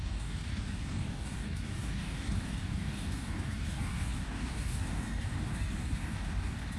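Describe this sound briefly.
Freight train of covered hopper cars rolling steadily past: a continuous low rumble of steel wheels on the rails.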